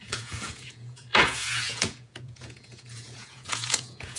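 A foil-wrapped trading-card pack and cards being handled. There is one sharp rip of the wrapper about one and a half seconds in, trailing off in a short rustle, with softer rustles before and after.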